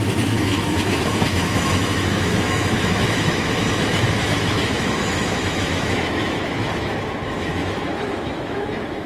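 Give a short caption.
Merseyrail Class 508 electric multiple unit accelerating past, its traction motors giving a whine that rises in pitch.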